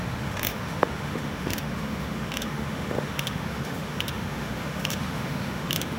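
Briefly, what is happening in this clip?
A cat chewing raw fish.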